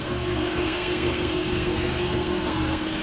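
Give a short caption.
Sandblast cabinet in use: the blast gun hissing as abrasive strikes the rusty pressed-steel toy airplane wing, stripping the rust. The hiss swells and eases in short stretches over a steady machine hum with a constant tone.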